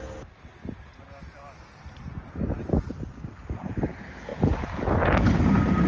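Wind buffeting the microphone, with scattered low knocks. Engine noise from nearby machinery or traffic builds near the end.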